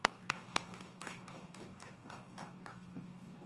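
Hand clapping close to the podium microphone: sharp claps about four a second that stop about a second in, followed by fainter scattered claps that die away by about three seconds.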